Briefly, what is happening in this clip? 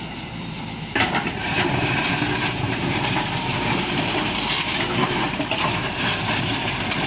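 JCB backhoe loader's diesel engine running under load while its rear bucket digs and scrapes through broken stone, with rocks grinding and clattering. The noise is loud and steady.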